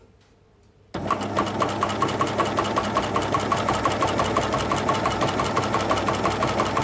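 Flatlock coverstitch machine starting up about a second in and sewing at a steady speed, with a rapid, even clicking of the needle stroke. It is stitching a three-fold 18 mm binding through thick fleece-backed knit.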